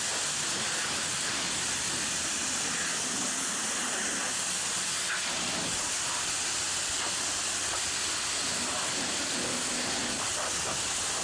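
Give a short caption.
Car-wash high-pressure water jet spraying onto a car: a loud, steady hiss that never breaks.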